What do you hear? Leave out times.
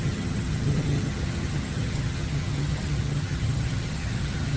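Thunder rumbling over steady heavy rain.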